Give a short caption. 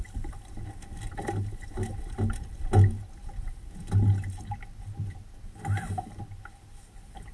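Water lapping and splashing against the hull of a small SCAMP sailboat under sail.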